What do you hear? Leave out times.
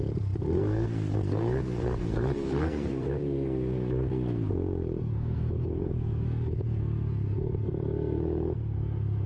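Honda CRF50 pit bike's small four-stroke single-cylinder engine running while riding.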